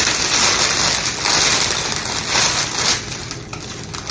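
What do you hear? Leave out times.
A clear PVC shrink bag crinkling and rustling in bursts as its top is gathered and cinched with a zip tie.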